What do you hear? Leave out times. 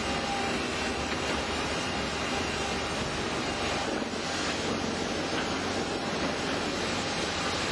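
WEIMA WLK15 single-shaft shredder running steadily as its toothed rotor tears up sheets of cellulose pulp. It makes a loud, dense, unbroken mechanical noise.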